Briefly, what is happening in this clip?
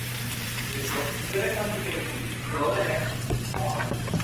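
Minced ginger and garlic with cumin and carom seeds sizzling in olive oil in a stainless steel sauté pan, a steady fine sizzle.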